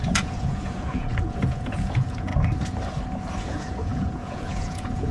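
Wind rumbling on the microphone aboard a small fishing boat, with scattered light clicks and knocks and a faint steady hum.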